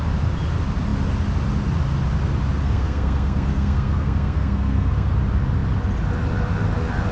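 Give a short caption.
Steady rumble of road traffic.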